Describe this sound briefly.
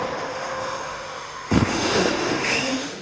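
R/C monster truck's motor whining in rising sweeps as it is throttled through a jump.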